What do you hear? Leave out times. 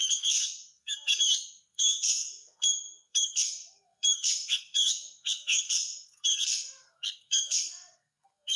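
Two young sooty-headed bulbuls begging for food with loud, noisy, rapid calls.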